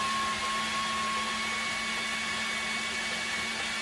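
Kenwood food processor motor running at full speed, its blade chopping torn bread slices into crumbs: a loud, steady whir with a steady whine.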